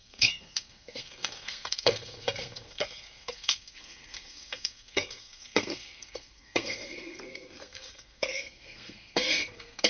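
A metal spoon scraping and clinking on a metal plate as red chillies are stirred and dry-roasted on it over a wood fire, with a light sizzle under many short sharp clicks.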